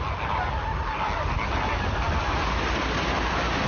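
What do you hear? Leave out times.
A large flock of geese honking as they fly overhead, many calls overlapping without a break.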